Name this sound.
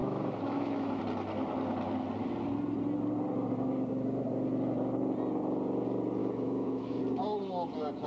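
racing engine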